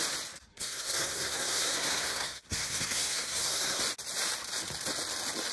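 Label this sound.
aluminium foil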